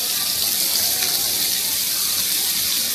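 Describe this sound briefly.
A steady rushing hiss.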